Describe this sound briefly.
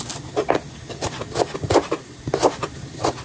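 Kitchen knife chopping an onion on a plastic cutting board laid on a towel.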